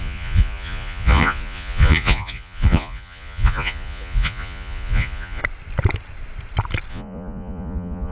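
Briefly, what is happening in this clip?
River water heard from a camera held underwater: muffled sloshing and gurgling, struck by many irregular sharp clicks and knocks.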